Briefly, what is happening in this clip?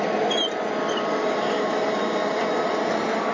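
Diesel engines of a JCB backhoe loader and farm tractors running as a steady hum.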